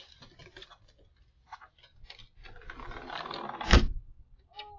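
Close rustling and scuffing through an outdoor security camera's microphone as a person moves right beside it, with a sharp knock about four seconds in, the loudest sound, and a short squeak just before the end.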